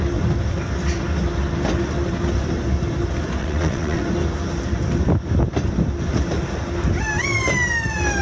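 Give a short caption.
Running noise of a Volk's Electric Railway two-axle car on its narrow-gauge third-rail track: a steady rumble of wheels on rail with wind on the microphone.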